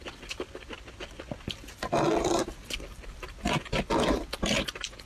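Close-miked eating sounds: soft, wet chewing clicks, then from about two seconds in several loud, noisy bursts as sauced enoki mushrooms are forked up and eaten.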